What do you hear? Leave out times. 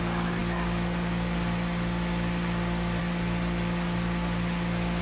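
Steady electrical mains hum over faint background hiss, unchanging throughout.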